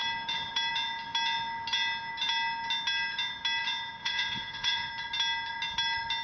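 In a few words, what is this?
level crossing bell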